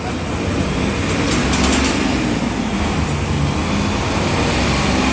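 Mercedes-Benz OF-1721 bus's front-mounted OM 366 LA six-cylinder turbo diesel running while the bus stands still, getting louder about half a second in, with its pitch wavering. Road traffic passes in the background.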